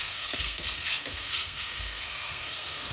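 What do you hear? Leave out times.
Beef sizzling as it stir-fries in a stainless steel pot, stirred with a wooden spatula that knocks and scrapes against the pot.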